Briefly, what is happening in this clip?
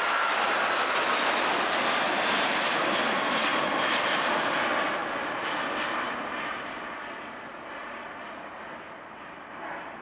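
Boeing 777-200's twin jet engines at takeoff power as it lifts off and climbs away.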